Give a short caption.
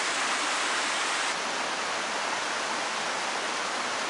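Steady rushing hiss of running water from a mountain stream. The sound changes abruptly a few times.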